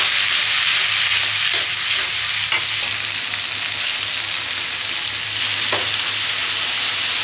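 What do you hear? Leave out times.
Hot oil sizzling steadily as chopped onions and masala fry in a steel kadhai and pieces fry on an oiled tawa, with a spatula stirring the kadhai.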